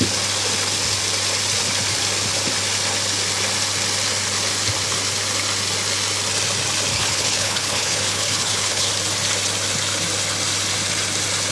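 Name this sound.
running water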